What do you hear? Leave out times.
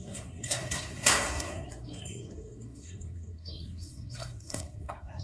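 Several sharp clicks and knocks against a wire birdcage.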